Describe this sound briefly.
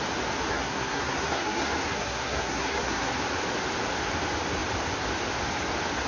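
Steady rushing roar of a large waterfall, heard up close from below.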